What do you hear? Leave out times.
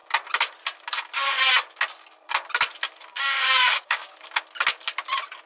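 Pneumatic pop-rivet gun cycling again and again as rivets are set in a sheet metal body panel.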